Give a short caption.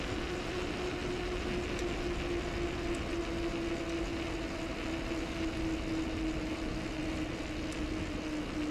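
Riding a bicycle on a road: rolling and wind noise.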